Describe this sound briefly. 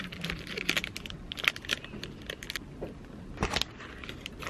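Snack packaging and a paper bag crinkling and rustling in the hands, in irregular bouts of crackling.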